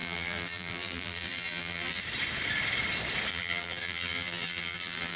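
Freight train cars rolling past at close range: a steady rumble and rattle of steel wheels on rail, with faint high-pitched ringing tones over it.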